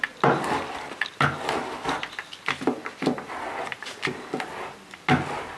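A rubber printmaking roller is rolled firmly back and forth over a sheet of paper on a tabletop, pressing it onto an inked feather to take a monoprint. The paper rustles throughout. Three sharp knocks come about a second apart at the start, with another near the end, as strokes begin.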